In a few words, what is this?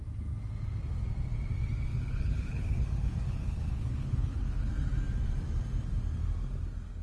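motorcycle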